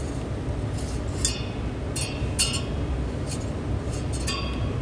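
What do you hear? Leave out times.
Thin metal fan blades clinking and ticking in quick clusters as they are bent by hand to balance an out-of-balance blade on a box fan motor, over a steady low hum. The clinks come in three bunches.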